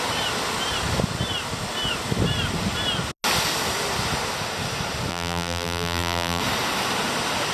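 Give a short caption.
Steady wash of ocean surf on a beach.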